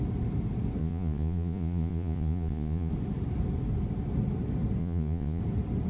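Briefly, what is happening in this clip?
Steady rumble of an airliner's engines and rushing air heard inside the passenger cabin on final approach, with a steady hum over the top.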